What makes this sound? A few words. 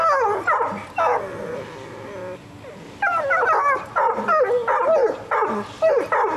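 dog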